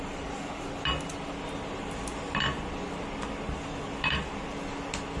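Wooden rolling pin rolling out puri dough on a round metal rolling board. Three sharp clinks come about a second and a half apart, with a fainter one near the end, as the pin and glass bangles knock against the metal.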